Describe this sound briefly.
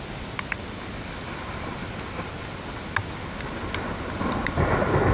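Steady hiss of rain during a thunderstorm.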